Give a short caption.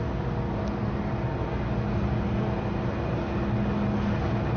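MTR M-train's traction motors and inverter whining as the train accelerates out of a station: several steady tones over a rumble, growing steadily louder. This car's motor sound is an unusual variant of the class's whine.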